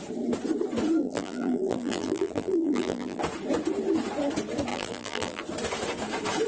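Many pigeons cooing at once, a continuous warbling chorus, with repeated short flaps of wings as birds scuffle. It cuts off suddenly at the end.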